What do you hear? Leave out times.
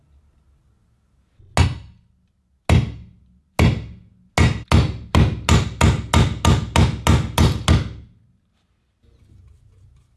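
Hammer blows struck through a cloth pad onto a metal drill-stand part: three single blows.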